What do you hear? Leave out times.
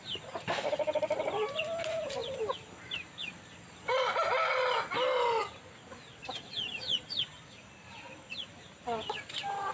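Shamo and Asil gamefowl chickens clucking and calling.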